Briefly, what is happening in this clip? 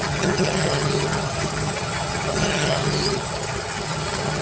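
Fried eggs sizzling steadily in a pan of garlic and fish sauce.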